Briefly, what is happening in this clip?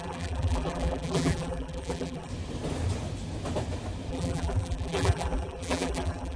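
Electric train running on the rails with a steady low hum and rumble; the wheels click over rail joints.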